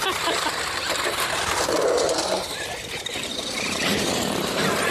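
Electric radio-controlled trucks driving on concrete: motor whir and tyre noise, with a sharp knock about four seconds in.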